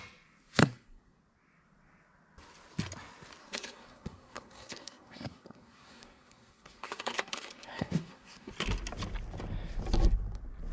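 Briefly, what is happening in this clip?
Footsteps on a forest dirt path with arrows knocking in a quiver and gear rustling, as an archer walks with his bow.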